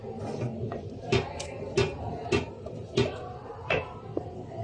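Silicone spatula knocking and scraping against the side of a metal pot as thickening kheer is stirred. There are five sharp knocks at a steady stirring rhythm, a little over half a second apart, over a steady low background hum.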